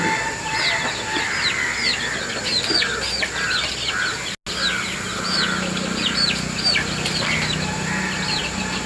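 Birds chirping: a quick, steady run of short, high, falling peeps, several a second.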